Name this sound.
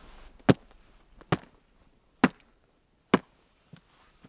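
tent zipper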